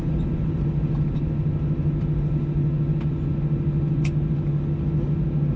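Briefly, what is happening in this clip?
Airbus A320 jet engines heard from inside the cabin, first at a steady idle whine.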